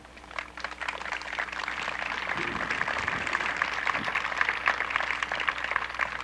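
Audience applauding: dense, irregular clapping that swells about half a second in and fades away near the end.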